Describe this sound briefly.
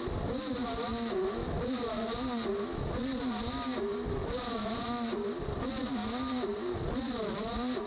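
Beaver HDZero CNC router milling an aluminium plate: motor tones rise and fall in pitch over and over as the axes move back and forth, over a steady high whine and a rough, irregular rattle from the cut.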